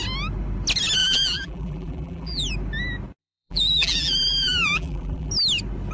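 Asian palm civet (musang) giving a series of shrill, high-pitched calls, each under a second, sliding down in pitch and some hooking up again at the end.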